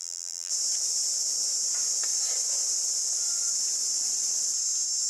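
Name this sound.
insects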